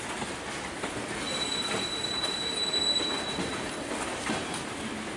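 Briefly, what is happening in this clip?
Freight train of tank cars rolling by with a steady rumble and wheels clacking over rail joints.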